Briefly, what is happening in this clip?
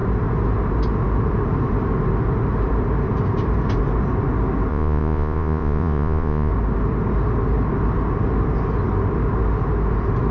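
Steady cabin noise inside an Airbus A220-300 in flight: an even, mostly low-pitched rush of airflow and its Pratt & Whitney PW1500G geared turbofan engines.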